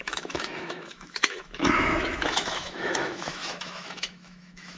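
Plastic flexible conduit and a steel tape measure being handled, making scattered small clicks and short rubbing, scraping noises as the tape is run along the tubing.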